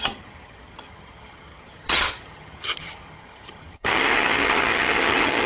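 A single sharp metal clunk about two seconds in, with a fainter knock after it, as the cylinder head is gripped in the metal lathe's three-jaw chuck. From about four seconds in the lathe is running, a steady loud machine noise.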